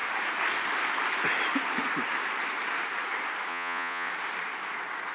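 Audience applauding, a steady clapping that eases slightly toward the end.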